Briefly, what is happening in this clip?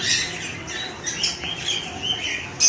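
A flock of helicopter budgies (budgerigars) chattering, with a constant mix of short chirps and harsh squawks.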